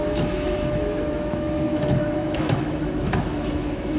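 A few light knocks and clicks as a white drawer is handled against the coffee table's frame, over a steady background hum. A faint whine in the hum stops about two and a half seconds in.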